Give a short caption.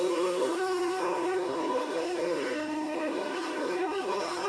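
Semi-truck air horns blaring continuously, several sounding at once in a held chord.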